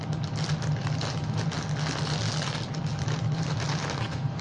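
Packaging being handled as a plush toy is taken out: irregular small clicks and soft rustles over a steady low hum.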